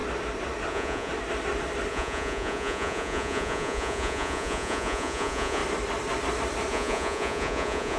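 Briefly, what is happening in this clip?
Narrow-gauge steam locomotive working with a train, its steam exhaust hissing and rumbling, growing steadily louder as it approaches.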